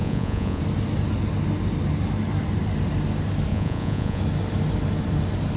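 Steady low drone of running engines, a continuous rumble with a steady hum.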